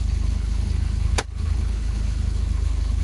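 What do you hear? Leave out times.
A 180-horsepower MerCruiser boat engine idling steadily out of the water on a hose hookup, a constant low drone.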